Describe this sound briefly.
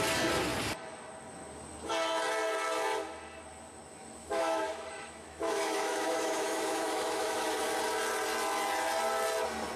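Freight-car wheels clattering over the rails as a train rolls past close by. After a sudden cut, a locomotive horn sounds several blasts.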